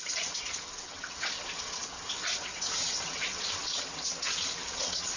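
Shower water running as a steady hiss, with irregular wet splashes and squelches as handfuls of water are scrunched into wet, gel-coated curly hair.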